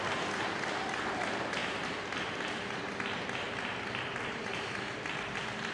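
Audience applauding in an ice rink.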